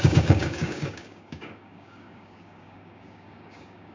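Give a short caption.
Sewing machine stitching a pocket onto an apron in two runs.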